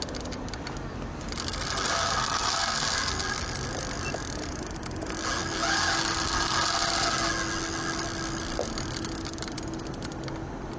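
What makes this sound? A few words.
fishing reel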